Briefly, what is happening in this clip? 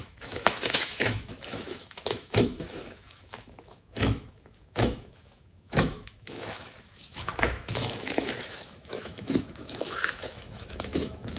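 Hands squeezing and kneading a large batch of thick slime.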